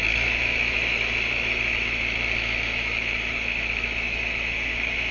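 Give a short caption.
Flatbed truck's engine idling steadily.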